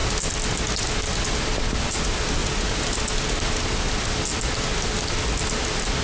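Computer keyboard being typed on: faint, irregular key clicks at a steady typing pace, over a faint steady hum.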